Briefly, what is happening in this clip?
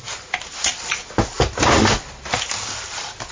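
Hard-plastic clicks and rattles from a rotary hammer drill and its side handle being handled, with its clamp ring loosened.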